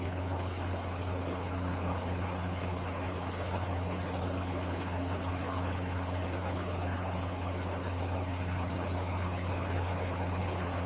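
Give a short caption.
Airliner cabin noise during the climb after take-off: a steady engine drone with a strong low hum and a broad rush of air, a couple of fainter higher hums shifting slightly in pitch.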